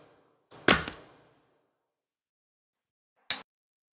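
Kitchen prep knocks on a plastic cutting board: a solid, deep thud about a second in with a smaller knock right after it, then a single short, sharp click near the end, with dead silence between.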